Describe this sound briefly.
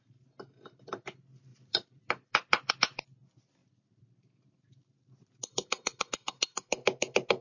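Metal parts of a UAZ 469 gearbox being handled and fitted: runs of rapid, evenly spaced clicks.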